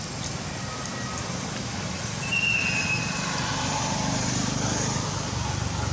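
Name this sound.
traffic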